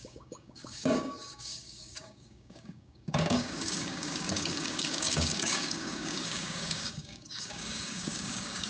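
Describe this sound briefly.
Kitchen tap running into a stainless steel sink while a rice cooker's non-stick inner pot is rinsed and rubbed by hand.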